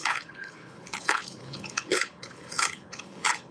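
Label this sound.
ice chewing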